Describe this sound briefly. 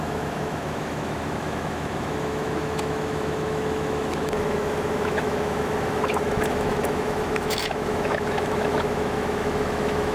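A steady engine-like mechanical drone.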